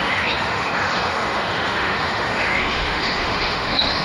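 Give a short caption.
Many birds chirping and singing over a steady outdoor hiss.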